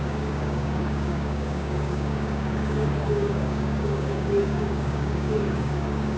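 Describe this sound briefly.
Steady low hum from the stadium or recording.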